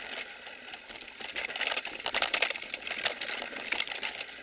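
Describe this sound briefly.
Mountain bike descending a rough, rooty forest trail, heard through a mounted camera: a continuous chattering rattle from the bike and camera mount with tyres on dirt, broken by sharper knocks from roots and rocks.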